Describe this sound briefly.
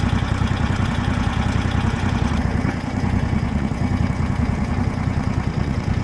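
Lucas Mill swingblade sawmill's petrol engine idling steadily.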